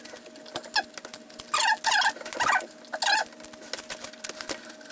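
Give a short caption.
Eating sounds from someone chewing a burrito: wet chewing and mouth clicks in irregular bursts.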